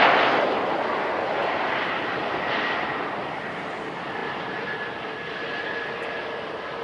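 Jet aircraft engines: a broad rush that is loudest at the start and slowly fades, joined from about three and a half seconds in by a steady two-tone engine whine.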